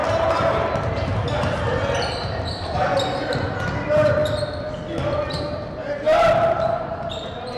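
Live gym sound of a basketball game: a ball bouncing on the hardwood floor, sneakers squeaking and players' voices calling out, echoing in a large gym. The sound begins abruptly about a third of half a second in.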